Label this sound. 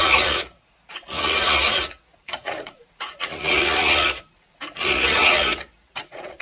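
file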